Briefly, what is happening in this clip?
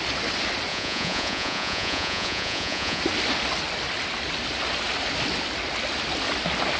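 Steady sound of flowing creek water, unchanging throughout.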